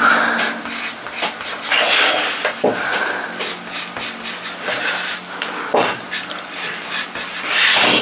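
Graphite pencil scratching on paper in shading strokes, rising to a louder stretch of scratching near the end, with two soft knocks along the way.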